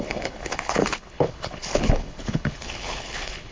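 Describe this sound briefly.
Clear plastic shrink-wrap being torn and peeled off a vinyl record box set, crinkling in irregular bursts with sharp little clicks as the box is handled.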